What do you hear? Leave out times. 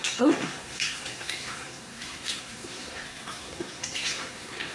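Eating sounds at a table: scattered soft clicks and mouth smacks of chewing and handling food.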